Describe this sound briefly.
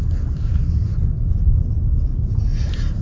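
Wind buffeting the microphone, a steady low rumble.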